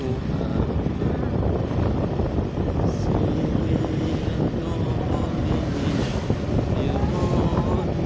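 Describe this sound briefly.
Motorcycle riding along a road.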